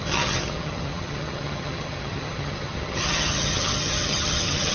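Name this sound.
power screwdriver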